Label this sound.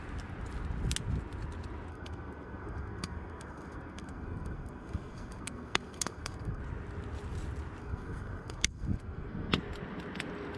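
campfire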